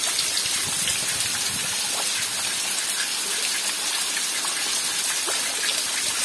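Steady heavy rain, with rainwater gushing from a roof spout into a nearly full drum.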